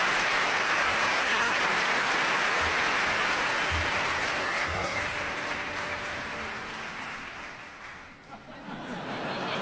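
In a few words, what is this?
audience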